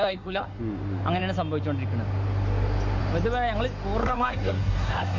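A car engine runs with a low, steady rumble that grows louder about halfway through as the car comes up close, under men talking.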